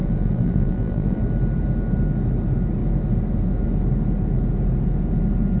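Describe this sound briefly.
Steady cabin noise of an Airbus A330-200 airliner in its climb-out, heard from a window seat beside the wing: the deep drone of the jet engines and rushing airflow.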